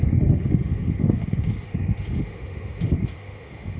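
Wind buffeting the microphone outdoors: a low, gusty rumble that fades away near the end.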